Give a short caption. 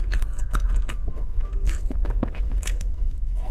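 Close-up eating sounds of a strawberry cream cake.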